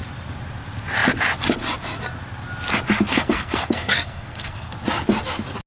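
A cleaver chopping crisp fried rolls on a wooden chopping block: crunchy cracks and knocks in three short bursts.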